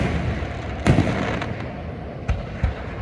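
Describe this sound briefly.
Aerial fireworks display.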